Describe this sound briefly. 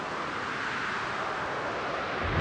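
Black/thrash metal recording: a noisy swell grows louder.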